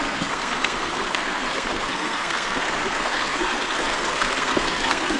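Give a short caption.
A small mountain creek running over rocks, a steady rushing of water.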